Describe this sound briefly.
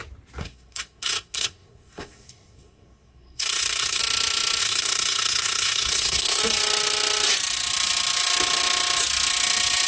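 High-voltage electrical discharge powering a plasma tube.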